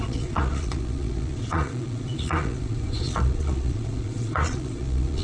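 Chef's knife chopping a cucumber into chunks on a bamboo cutting board: about six sharp knocks of the blade on the board, unevenly spaced.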